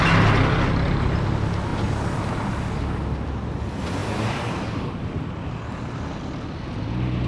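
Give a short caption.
Road traffic: vehicles driving past on a paved road.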